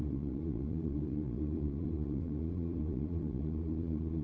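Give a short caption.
Steady low rumble inside the cabin of a Boeing 737-900 climbing after takeoff: the CFM56 turbofan engines and the rush of air over the fuselage, even throughout.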